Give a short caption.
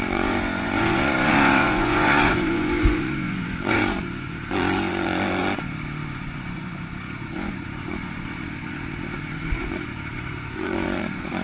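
Honda CRF250 dirt bike's single-cylinder four-stroke engine riding a trail, its revs rising and falling over and over with the throttle, with scattered knocks and clatter.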